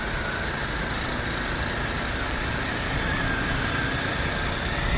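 Steady road and wind noise from a moving vehicle travelling at speed, a low even rumble with hiss over it.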